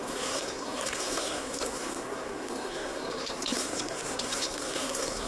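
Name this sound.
bison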